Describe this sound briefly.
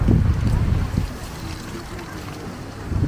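Wind buffeting the microphone in gusts.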